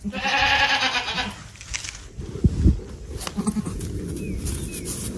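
A young goat kid bleats once, a single call lasting about a second, followed by a couple of dull thumps about two and a half seconds in.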